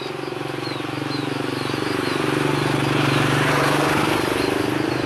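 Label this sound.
engine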